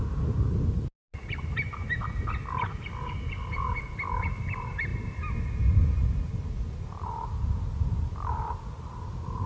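Common ravens calling: a quick run of short calls, then three single croaks spaced a second or more apart, over a low background rumble.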